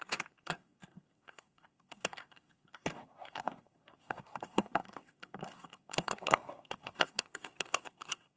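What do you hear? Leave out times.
Irregular plastic clicks and rattles from handling the battery-powered motor car of a Plarail toy train, its battery compartment open.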